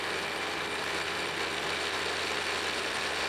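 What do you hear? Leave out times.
End mill on a PM-727 milling machine cutting across the ends of steel-stock vise jaws in a conventional-milling pass about 15 thousandths deep: a steady, gritty cutting chatter as the table feeds the work past the cutter.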